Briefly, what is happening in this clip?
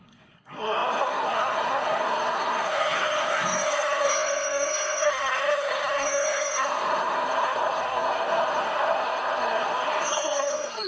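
Electric balloon inflator blowing air through its hose into a balloon.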